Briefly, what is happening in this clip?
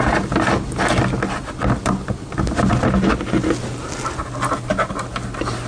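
A screwdriver driving short screws into the plastic case of a Sinclair ZX81. Irregular small clicks and scratches of the screwdriver, screws and hands against the plastic.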